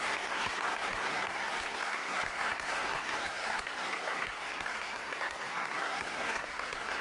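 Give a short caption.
Audience applauding steadily: a dense patter of many people's claps.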